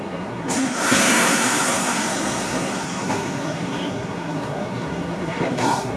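NJ Transit Multilevel commuter train standing at the platform with a steady hum. About half a second in, a sudden loud hiss of released air starts and fades away over the next couple of seconds.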